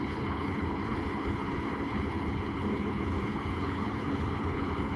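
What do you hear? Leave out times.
Komatsu hydraulic excavator's diesel engine running steadily under load while the machine works on a steep truck bed.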